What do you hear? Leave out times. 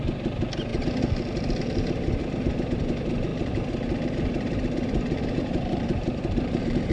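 Dirt bike engine idling steadily, heard close up from the bike.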